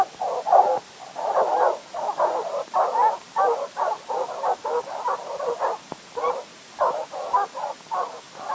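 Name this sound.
dog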